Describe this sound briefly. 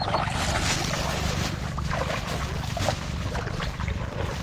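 Wind buffeting the microphone as a steady low rumble, over water splashing and sloshing in irregular bursts.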